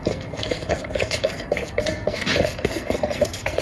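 A stir stick ticking and scraping around inside a plastic cup as fiberglass resin is mixed, in rapid, uneven light taps of about five a second, with a brief scrape near the middle.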